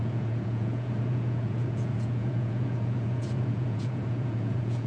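Steady low mechanical hum from kitchen machinery, with a few faint light clicks from handling fruit and a knife on the board.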